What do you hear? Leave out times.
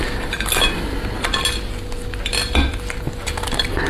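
Cooked lobster shell being cracked and pulled apart by hand over a plate, with scattered crackles and sharp snaps over a faint steady hum.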